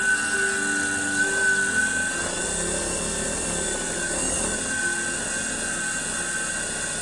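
King Industrial KWL-813VS variable-speed wood lathe running at speed with a steady high whine, spinning a finished bowl while wax is buffed onto it with a cloth.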